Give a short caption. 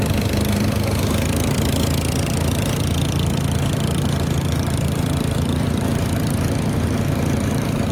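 Motor of a small wooden river passenger boat running steadily under way, heard on board as a constant low drone.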